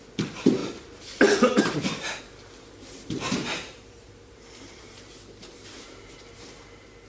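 Karateka performing a kata in a large echoing hall: a couple of sharp snaps of gi cloth, then short, forceful vocal bursts timed with the techniques, loudest about a second in and again near the middle, before the movement goes quiet.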